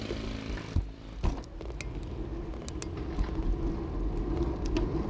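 Bicycle ride with wind and road rumble on the handlebar-mounted camera. About half a second in come two sharp thumps half a second apart as the bike rolls off the path onto the street. A steady low hum joins past the middle.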